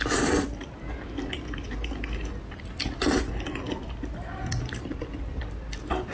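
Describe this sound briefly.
Close-miked eating of saucy noodles.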